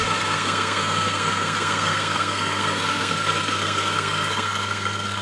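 Eureka single-dose coffee grinder's motor running, grinding a 20 g dose of beans into the dosing cup, with a steady whine over the crunch of the grinding. The level eases a little near the end as the dose runs through.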